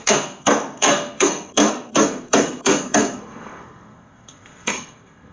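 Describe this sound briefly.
Sharp metal-on-metal strikes from an adjustable wrench used as a hammer to knock a bolt into place at the strut rod and lower control arm. There are two knocks.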